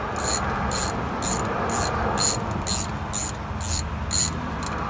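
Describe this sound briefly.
Hand ratchet wrench clicking as it backs out the differential cover bolts.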